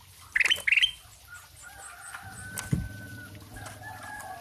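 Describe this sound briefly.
Ruby-throated bulbul (kutilang emas) singing.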